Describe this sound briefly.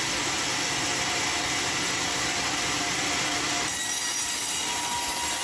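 Homemade band sawmill running steadily.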